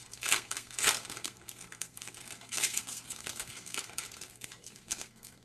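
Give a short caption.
Trading card pack's wrapper being torn open and crinkled by hand.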